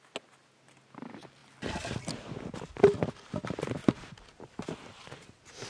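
A few faint sharp clicks, then from about one and a half seconds in irregular crunching and rustling in snow with several sharp knocks of split wood pieces against each other.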